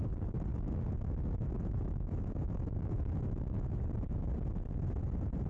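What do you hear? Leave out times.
Steady, unchanging low rumble of an aircraft in flight.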